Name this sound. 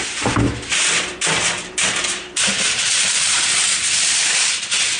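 aluminum foil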